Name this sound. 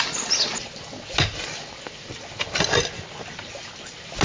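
hoe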